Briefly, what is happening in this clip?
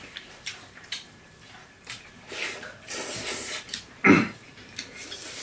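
People eating rice and curry by hand from plates.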